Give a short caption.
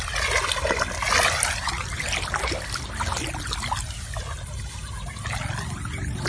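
Shallow water sloshing and swishing around a person's legs as she wades slowly through it, in a faint, even wash, over a low steady rumble.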